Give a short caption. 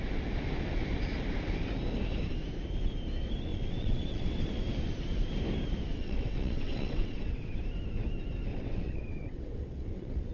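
Wind buffeting the microphone of a camera carried through the air on a tandem paraglider flight.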